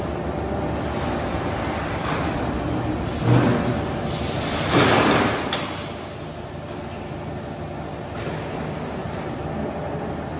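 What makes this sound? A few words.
roll-forming machine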